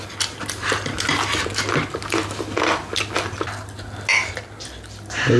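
Chopsticks and dishes clicking and clattering at a meal of fried chicken, a run of small sharp taps. A short rising vocal sound comes near the end.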